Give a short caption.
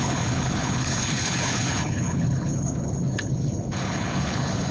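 Learjet 45's twin turbofan engines at takeoff power as the jet rolls down the runway: a steady rush of jet noise with a thin high whine.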